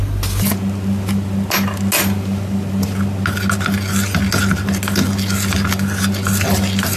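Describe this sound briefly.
Metal spoon tapping against a pigment jar and a steel pot.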